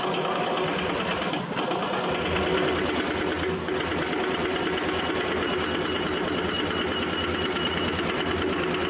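Crawler excavators' diesel engines running steadily with a dense, rapid mechanical clatter as the machines dig rock.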